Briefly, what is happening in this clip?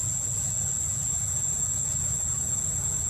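Insects chirring in one steady, high-pitched drone, over a faint low rumble.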